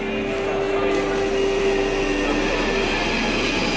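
London Underground Northern line train in a station, its wheels squealing on the rails. A high-pitched whine comes in suddenly about a second in.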